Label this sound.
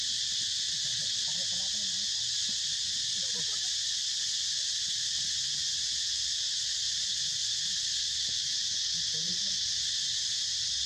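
insects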